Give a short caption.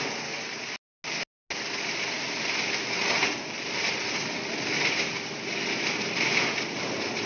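Depackaging machine running steadily, driven through its side pulley, churning expired biscuit and chip packets to separate the food from the plastic wrappers.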